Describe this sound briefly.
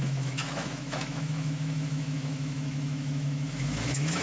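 Rock buggy's engine revving up and falling back in repeated swells as it crawls up a boulder ledge, with scattered sharp knocks.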